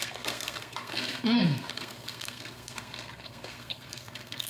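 Eating sounds of crisp tortilla-chip nachos: small crunches and clicks as the chips are bitten and handled. About one and a half seconds in, a short voice sound falls in pitch.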